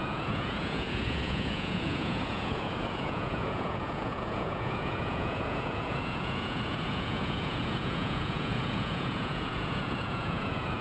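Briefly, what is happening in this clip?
Beta 1400 RC model plane's motor and propeller, recorded onboard over a steady rush of wind.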